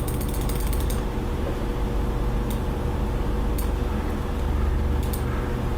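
Computer mouse scroll wheel clicking rapidly through its notches for about a second, then a few single clicks, over a steady low hum.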